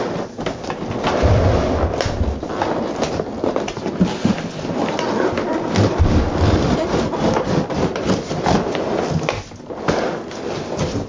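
A clear plastic tray of toy parts being slid out of a cardboard box: plastic scraping and rustling against cardboard, with many small knocks and clacks.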